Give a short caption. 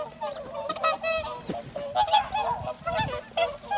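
A flock of swans calling continuously.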